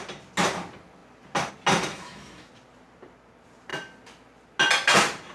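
Dishes and cutlery clattering as a plate of food is served up: about seven sharp knocks and clinks, the last two with a brief ring.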